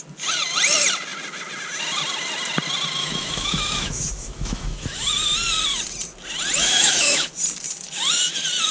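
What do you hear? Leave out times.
Brushed electric motor of a small Axial UTB18 Capra RC crawler on a 3S battery, whining in repeated bursts as the throttle is worked. The pitch rises and falls with each burst, and there are short gaps between them.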